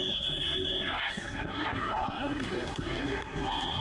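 A sports whistle blows one long steady blast, then sounds again near the end, over players and coaches shouting on a football practice field. Some thuds from contact drills come through.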